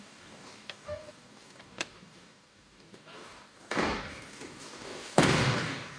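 A judoka is thrown onto tatami mats. About three and a half seconds in comes a first burst of noise as the pair move. About a second and a half later the loudest sound follows: the sharp slap and thud of a body landing in a breakfall, echoing briefly.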